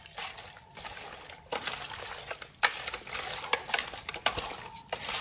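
Hands mixing raw chicken pieces through a wet spice marinade in a large metal pot: irregular wet squelching and slapping, with sharp clicks of meat against the pot.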